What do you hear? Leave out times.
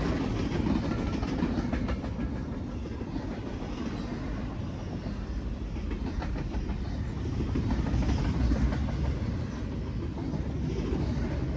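BNSF double-stack intermodal freight train's container well cars rolling past close by: a steady noise of steel wheels on rail, with clicking as wheels cross rail joints.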